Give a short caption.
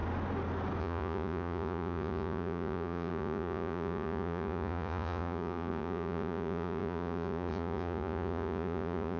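Car driving at highway speed, heard from inside the cabin: a steady engine hum over tyre and wind noise.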